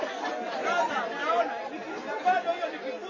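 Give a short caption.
Several voices talking over one another in a busy chatter.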